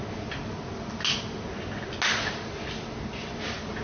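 Two sharp clicks of small plastic toy parts being handled, about a second apart, the second louder.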